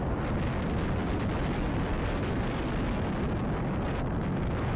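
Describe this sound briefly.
Heavy wind rushing over the microphone while riding a Honda Pop 110i motorcycle, mixed with the scooter's running.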